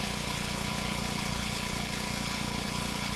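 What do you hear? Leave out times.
A small engine running steadily, with water spraying from a hose onto a fishing net.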